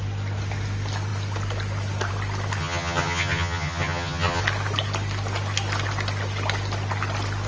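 Water trickling and splashing in small irregular drips, over a steady low electrical hum such as a pond pump or aerator gives.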